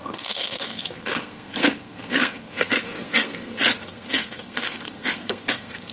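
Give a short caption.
Someone biting into and chewing kettle-cooked potato chips.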